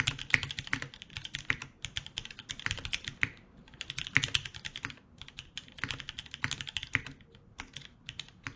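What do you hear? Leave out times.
Fast, steady typing on a top-mounted KFE CE anodised-aluminium mechanical keyboard with a polycarbonate plate, Gateron KS3 black switches, GMK ABS keycaps and the case foam removed: a rapid run of key clacks with a few short pauses.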